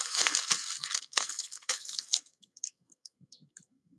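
Plastic bag crinkling in a run of quick rubbing strokes over hair for about two and a half seconds, then a few faint clicks.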